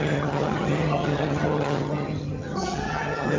berlin, weydingerstraße: bar - the city, the country & me: bar people
the city, the country & me: august 6, 2011
Berlin, Germany, 6 August 2011